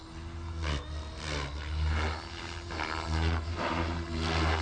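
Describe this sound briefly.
Blade Fusion 550 electric RC helicopter in flight: motor and main-rotor whine with blade noise.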